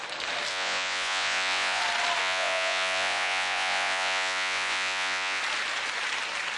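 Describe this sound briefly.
A large theatre audience applauding, a steady sustained round of clapping.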